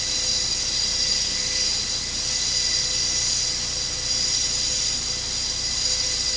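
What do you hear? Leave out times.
Airbus A400M Atlas's four TP400 turboprop engines running on the ground with propellers turning.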